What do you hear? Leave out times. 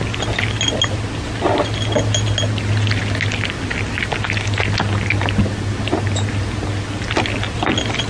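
Cats crunching and chewing crunchy dry cat treats from small saucers, with irregular sharp clicks and clinks against the saucers.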